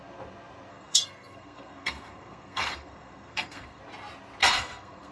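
Plasma-cut steel sheet and loose cut-out pieces clinking and knocking against the metal slats of a CNC plasma table as the parts are worked free: about five separate knocks at uneven intervals, the loudest near the end.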